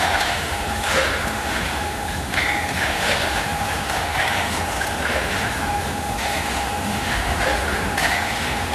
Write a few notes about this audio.
Although very sunny in this period the weather stayed cold and today it even snowed gently for a short time. The flakes immediately melted on touching the roof and the water dripped rhythmically down the building knocking into the metal window sills on the way. This is the main sound. The building was partially renovated two years ago and all the stone sills were covered with galvanised zinc. It's made quite difference to the soundscape of the Hinterhof when it rains (or snows). The continuous tone is made by the heating system and is the local soundmark that plays often but quite unpredictably.